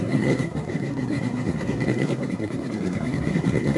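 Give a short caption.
Artificial engine sound from two function generators, one sweeping (wobbling) the other, played through a small amplifier and speaker. It is a steady, fast-pulsing low buzz that runs smoothly like an idling engine, with a faint steady high whistle above it.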